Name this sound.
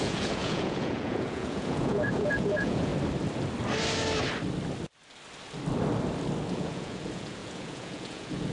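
sound effect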